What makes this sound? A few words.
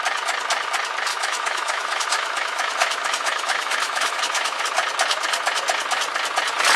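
diesel engine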